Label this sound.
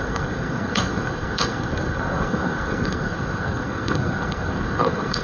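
lock pick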